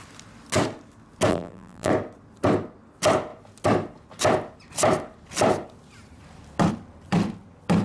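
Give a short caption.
A small hammer striking a timber floorboard, knocking it sideways to close it up tight against the wall.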